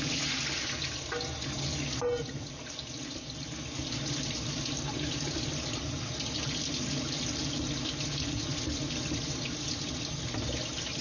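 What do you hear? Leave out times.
Tap water running into a perforated stainless steel colander of sliced bitter melon in a sink, while hands toss the slices to rinse off the salt used to draw out their bitterness.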